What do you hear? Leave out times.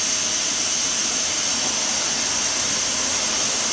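Aluminium pressure cooker up to pressure, steam escaping steadily from its weighted pressure valve: a continuous hiss with a faint, constant whistle tone under it.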